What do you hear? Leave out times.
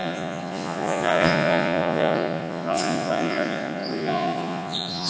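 Basketball game in an echoing gym: a ball bouncing on the hardwood floor, with players' voices calling out across the court.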